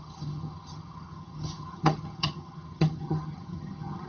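Light hand-handling noise on a desk: three sharp little clicks about two to three seconds in, with fainter taps around them, as fingers work a slab of play dough.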